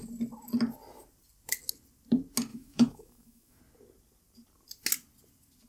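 Caps being pulled off fountain pens (a Wing Sung 698, a Pilot Metropolitan and a Lamy Safari) and the pens and caps laid down: a handful of small clicks and light taps, bunched in the first second, then single clicks about half a second to a second apart, and one more about five seconds in.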